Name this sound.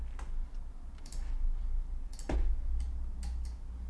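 computer mouse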